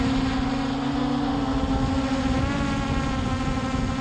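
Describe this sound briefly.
Brushless motors and propellers of a Hubsan H501S quadcopter, recorded close up from a camera mounted under the drone: a steady buzzing hum whose pitch wavers as the throttle changes.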